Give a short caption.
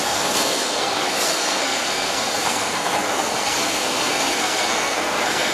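Steady mechanical running noise of a large lathe turning a long, heavy steel workpiece fitted with big steel rings, a continuous rumble and rattle without a break.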